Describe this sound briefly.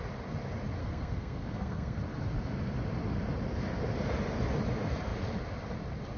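Ocean surf.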